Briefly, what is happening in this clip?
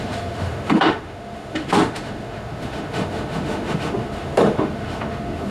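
Sections of Lionel FasTrack track, plastic roadbed with metal rails, being handled on a table and pressed together: some rubbing.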